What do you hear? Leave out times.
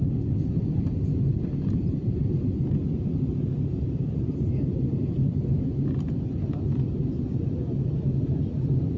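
Cabin noise of a jet airliner in flight: a steady low rumble of engines and rushing air that does not change.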